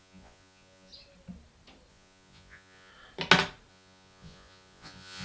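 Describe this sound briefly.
Small fly-tying scissors trimming at the hook in the vise: a few faint clicks.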